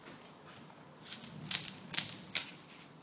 onion rolling on counter and on wood table
food, onion, roll